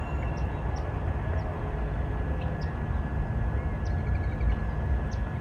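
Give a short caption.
Outdoor background: a steady low rumble with faint, scattered short high chirps of small birds.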